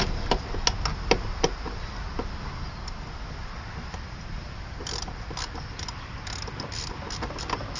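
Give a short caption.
Hand ratchet clicking and metal tools clinking as a fitting in the engine bay is worked loose. The clicks are sharp and scattered.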